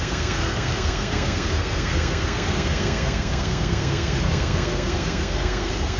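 CNC laser cutting machine cutting 2 mm steel sheet: a steady hiss of the cutting jet and machine noise, with a low hum underneath.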